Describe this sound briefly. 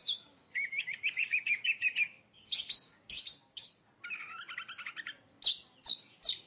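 Oriental magpie-robin singing loudly and without pause, in the full 'gacor ngeplong' style.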